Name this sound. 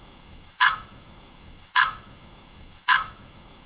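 clock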